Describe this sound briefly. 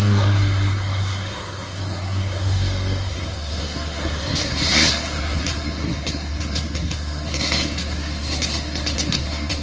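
Twin-engine propeller plane at takeoff power passing close by.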